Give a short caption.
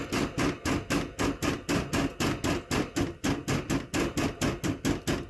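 Hand tapping rapidly on the top of a wire birdcage.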